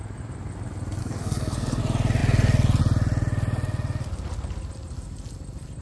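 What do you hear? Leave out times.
A small motorbike passes close by on a wet dirt road.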